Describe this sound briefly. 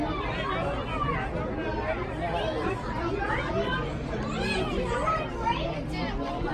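Spectators' chatter: many voices talking over one another at once, with no single voice standing out, at a steady level throughout.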